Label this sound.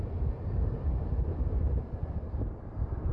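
jet aircraft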